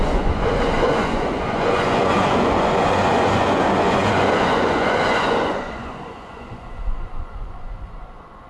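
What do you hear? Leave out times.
Train on the JR Tokaido Main Line passing the level crossing close by, its wheels clacking in a steady rhythm over the rails.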